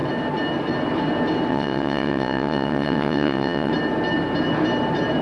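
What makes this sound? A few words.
locomotive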